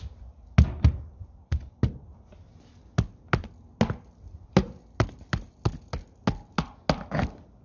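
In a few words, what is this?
tool tapping wood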